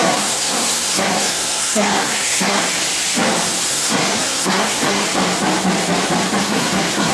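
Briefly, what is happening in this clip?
Steam train heard from a carriage window with a steady rushing hiss.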